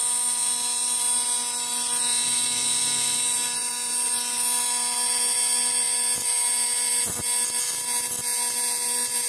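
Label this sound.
inverter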